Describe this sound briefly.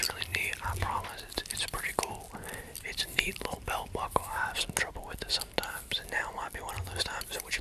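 A man whispering close to the microphone, the words not clear, with many short sharp clicks scattered through it.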